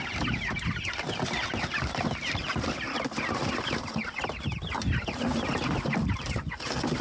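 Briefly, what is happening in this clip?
A flock of three-week-old Cornish Cross chicks peeping continuously, many short calls overlapping.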